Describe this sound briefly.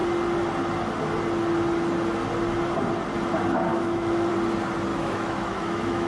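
A steady machine hum with one constant mid-pitched tone.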